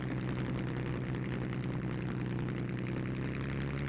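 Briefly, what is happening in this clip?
Propeller aircraft's piston engine running loud and steady.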